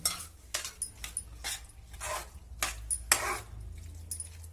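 Metal spatula stirring soya chunks and potatoes through thick masala in a kadhai, scraping and knocking against the pan in a run of irregular strokes.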